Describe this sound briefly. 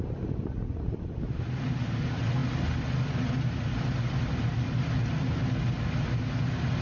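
Motor ferry under way: its engine runs with a steady low hum beneath the rush and splash of the wake churning along the hull.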